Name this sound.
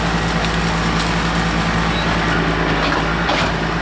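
tractor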